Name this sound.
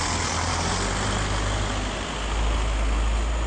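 car engine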